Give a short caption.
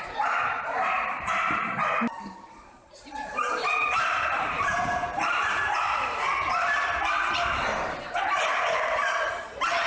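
A dog barking and yapping almost without pause, high-pitched and excited, with a couple of short breaks.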